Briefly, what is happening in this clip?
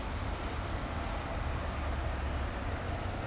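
Steady city street traffic.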